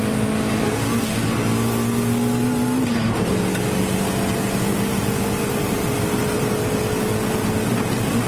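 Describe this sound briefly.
Turbocharged Toyota MR2 AW11 engine at full throttle on a hill-climb run, heard from inside the cabin; the note climbs steadily and drops sharply at each gear change, several times over.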